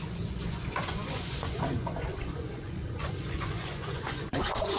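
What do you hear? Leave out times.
A faint low hum with a few soft knocks.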